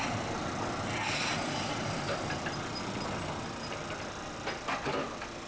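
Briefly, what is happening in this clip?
Waggon Union GT8 articulated high-floor tram pulling away and rolling past on the rails, with a few short knocks.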